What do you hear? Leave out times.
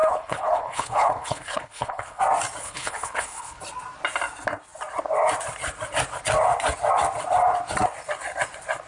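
Thin wooden dowel rolling pin rolling and rubbing over a flour-dusted wooden board as egg-noodle dough is pressed flat, in irregular back-and-forth strokes with short pauses.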